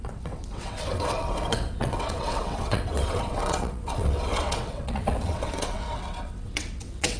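Cast-iron compound slide of a 1950 LeBlond Regal lathe being worked by hand in a vise: its handle is turned, and metal parts grind and click, with a sharp click about seven seconds in.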